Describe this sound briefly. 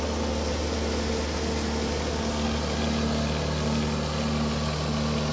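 Elgin Pelican street sweeper running steadily on its John Deere 4039 four-cylinder turbo-diesel engine, with its rotating brushes scrubbing concrete.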